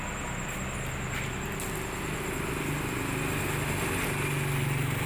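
Road traffic: a motor vehicle's engine passes, growing louder to a peak about five seconds in and then easing off.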